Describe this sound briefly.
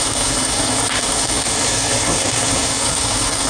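Chicken drumsticks sizzling steadily on a wire grill rack over a gas flame, with two sharp clicks.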